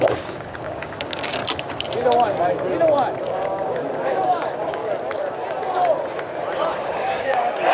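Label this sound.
golf crowd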